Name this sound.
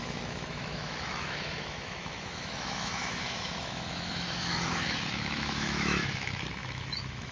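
motorcycle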